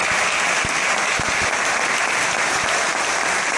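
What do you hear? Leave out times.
Audience applauding.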